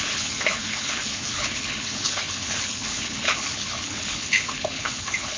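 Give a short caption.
Pumpkin pieces sizzling in hot oil in a pan while being stirred.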